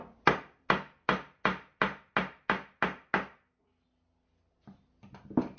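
Ten evenly spaced knocks on wood, about three a second, as a wooden cot post is knocked down to seat its joint during a test fit. After a short break, a few lighter knocks and clatters from tools handled on a workbench.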